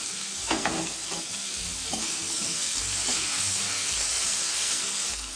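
Chopped onion and tomato frying in oil in a nonstick pan, sizzling steadily, while a spatula stirs and scrapes through it to mix in the ginger paste.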